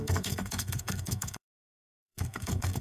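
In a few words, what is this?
keyboard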